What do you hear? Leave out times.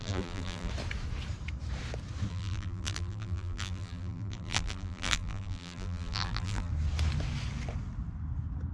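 Scattered sharp clicks and taps as a clamp meter and its test leads are handled against a gas pack's sheet-metal cabinet, a few louder knocks among them, over a steady low rumble.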